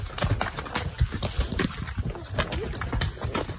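Horses' hooves clopping at a walk on a dirt trail, an uneven run of about three hoofbeats a second.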